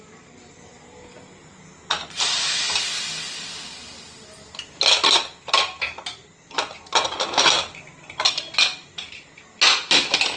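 Leftover steam hissing out of an aluminium pressure cooker as it is opened: a click about two seconds in, then a hiss that fades over about two seconds. Then a run of metallic clicks and clatter as the inner lid is worked loose and lifted out.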